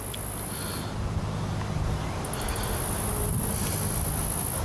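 Insects buzzing at a high pitch in two long spells, pausing about a second in and stopping near the end, over a steady low rumble.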